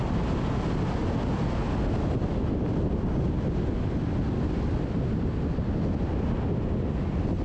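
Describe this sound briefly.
Car on the move: steady road and wind noise on the microphone.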